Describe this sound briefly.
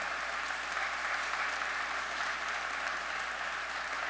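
Congregation applauding.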